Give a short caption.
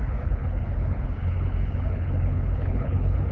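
Steady low drone of an idling engine, an even hum that holds one pitch throughout.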